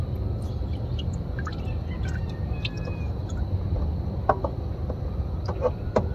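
A few small, sharp clicks and taps in the second half, from hands working the metal fluid lines and accumulator housing of a 4T65E-HD automatic transmission, over a steady low background rumble.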